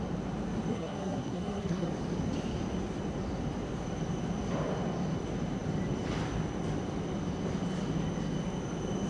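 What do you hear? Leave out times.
Electric trams running on their rails.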